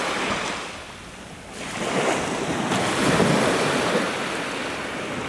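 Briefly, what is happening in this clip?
Sea waves breaking and washing on the shore.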